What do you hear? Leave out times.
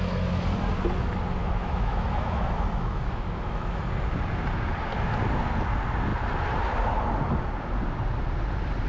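City road traffic heard from a bicycle: car engines running and passing over a steady rumble of tyres and wind on the microphone, with several vehicles louder as they go by.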